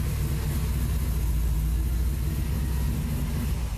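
Chevrolet pickup's V8 engine idling steadily, its sound mostly low-pitched and even, with no revving.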